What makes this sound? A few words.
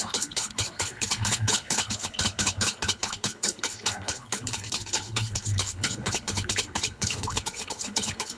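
stirring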